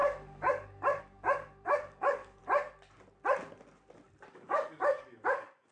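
German shepherd search-and-rescue dog barking over and over at about two and a half barks a second, with one short pause. This is its bark alert that it has found the strongest scent of a live person in the rubble.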